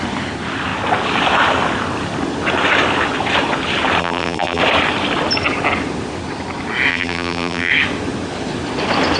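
Several short, irregular animal calls over a steady background noise, with a brief high chirp about five and a half seconds in.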